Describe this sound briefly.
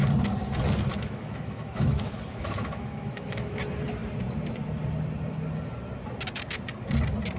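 Scania K360IB coach heard from the driver's area while on the move.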